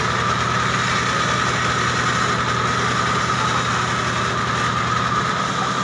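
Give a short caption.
A large vertical band saw running steadily as it rips a short hardwood log, with a steady high tone from the blade over the machine's noise.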